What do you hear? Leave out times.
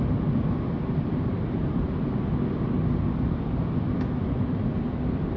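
Car cabin noise while driving: a steady low rumble of tyres on the road and the engine.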